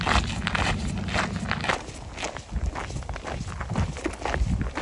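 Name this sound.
footsteps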